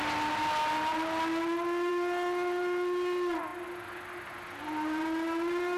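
Diesel locomotive air horn sounding two long blasts, each creeping slightly up in pitch while held and dropping sharply as it cuts off.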